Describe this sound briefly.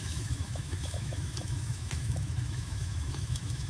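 Log campfire burning.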